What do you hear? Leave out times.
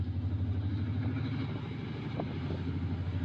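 Diesel-electric locomotive engine accelerating as the train approaches. Its low, throbbing drone grows steadily louder.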